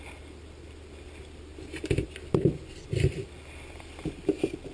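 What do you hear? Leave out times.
Knocks and clicks of a small condenser fan motor being handled and set down on a metal workbench.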